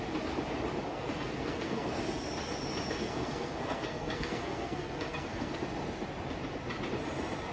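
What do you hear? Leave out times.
Container freight train, hauled by an EF210 electric locomotive, running past at a steady pace: a continuous rumble and clatter of wagon wheels on the rails.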